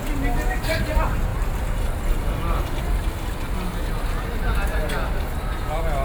LU Hong Road, Shanghai - soundwalk
Evening Market, The sound of the street under construction, Walking in the narrow old residential shuttle, Binaural recording, Zoom H6+ Soundman OKM II